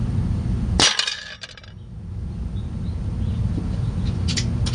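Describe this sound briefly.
A .22 Benjamin Marauder PCP air pistol shot, with its pellet striking a stack of heavy steel food cans.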